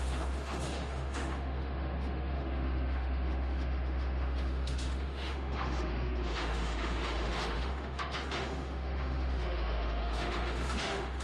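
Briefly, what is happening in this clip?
Daewoo hydraulic excavator's diesel engine running steadily as its bucket tears into a wood-frame house, with repeated cracks and crashes of splintering wood and falling debris.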